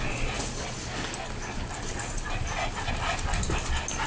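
Small Chihuahua-mix dog sniffing and whining softly right up against the microphone.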